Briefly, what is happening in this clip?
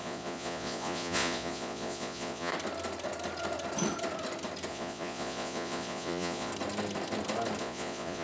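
CNY E900 computerised embroidery machine stitching a design on a test run after repair, its needle going in a fast, steady rhythm as the hoop moves.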